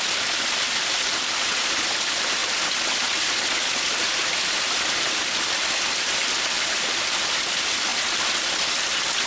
Mizarai, Lithuania, waterfall
Little waterfall. Seems like it is spring falling metres down and running to the river Nemunas